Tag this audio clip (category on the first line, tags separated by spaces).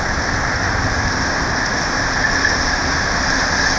Soundscapes > Nature
field-recording phenological-recording nature raspberry-pi Dendrophone modified-soundscape artistic-intervention alice-holt-forest natural-soundscape sound-installation weather-data soundscape data-to-sound